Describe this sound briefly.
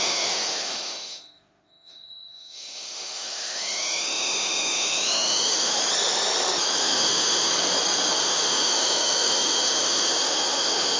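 Electric motors of a Lego Technic SD40-2 model locomotive's powered three-axle bogies whining high and steady as the train runs on plastic track.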